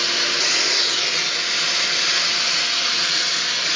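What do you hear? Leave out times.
Wet-and-dry suction vacuum running steadily, its hose nozzle sucking dirty flood water off a tile floor.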